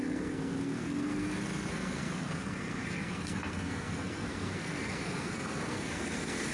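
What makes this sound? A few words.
traffic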